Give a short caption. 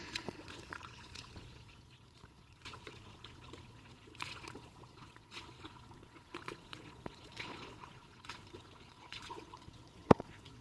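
Hands squelching and splashing through shallow muddy water while groping for fish.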